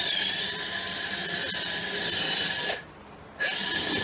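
Electric drill running with a steady high whine, drilling a rivet hole at the corner of an aluminium-edged road case; it stops about three seconds in and starts again about half a second later.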